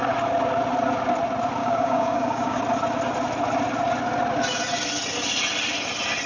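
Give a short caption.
Engine-driven homemade circular sawmill (gergaji srekel) running, its large blade ripping a very old teak log into planks with a continuous loud sawing noise. In the later part a steady whine rides over the noise.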